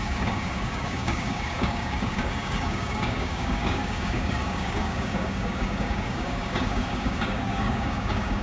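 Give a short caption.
A steam-hauled passenger train, LMS Black Five 4-6-0 No. 45231 with its coaches, rolling slowly past: a steady rumble of wheels on rail with some clickety-clack.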